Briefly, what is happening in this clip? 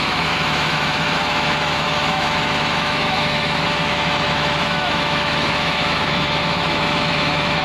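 Fiat 640 tractor's diesel engine held at high, steady revs as it strains to pull a heavily loaded sugarcane trolley through loose cane trash.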